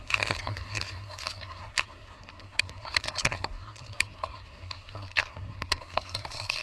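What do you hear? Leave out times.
Irregular sharp clicks and knocks with leaf rustling as a camera on a telescopic pole brushes through wet tree branches in the rain, over a steady low rumble.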